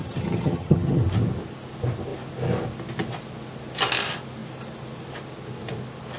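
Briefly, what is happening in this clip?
Handling noise at a workbench: soft knocks and small clicks as a cordless drill and a small plastic LEGO pneumatic switch body are picked up and positioned.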